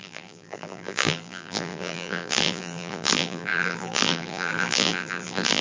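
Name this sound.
knocking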